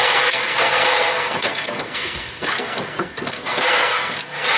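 Scraping, rubbing and a run of light knocks as a spirit level is handled against a stainless steel refrigerator panel during alignment.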